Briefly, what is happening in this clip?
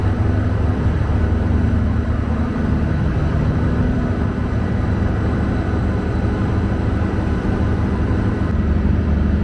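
Diesel train engine running with a loud, steady low rumble.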